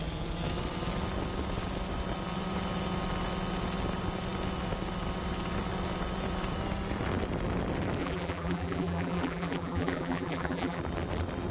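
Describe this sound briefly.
Multirotor drone's motors and propellers running with a steady, loud buzz, the pitch shifting a few times as it manoeuvres. Wind rushes on the microphone.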